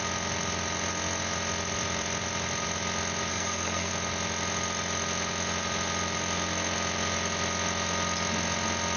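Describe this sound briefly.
Paint spray gun hissing as it sprays, over the steady running of a motor-driven air compressor.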